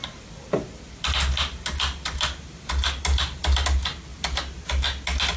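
Keys of an ONEXELOT ENIGMA RN12 semi-mechanical gaming keyboard being pressed in quick, irregular runs of clicky taps, each with a dull thud. The taps start about a second in.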